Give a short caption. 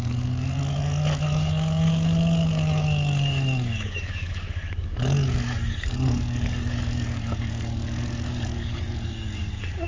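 A boy's voice imitating an engine.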